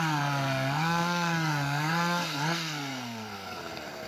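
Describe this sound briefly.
Shindaiwa 757 two-stroke chainsaw idling.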